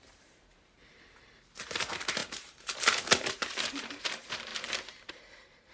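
Paper envelope being torn open and the letter pulled out and unfolded: a run of crisp paper crinkling and tearing that starts about one and a half seconds in and goes on for about three and a half seconds.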